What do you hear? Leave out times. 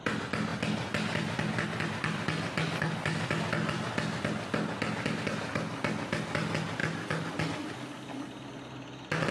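Miracle Fireworks 'High Energy', a 136-shot Z-shape finale cake, firing.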